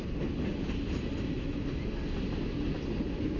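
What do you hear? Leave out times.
Freight cars of a CSX train rolling steadily past close by: a loud, even rumble of steel wheels on the rails.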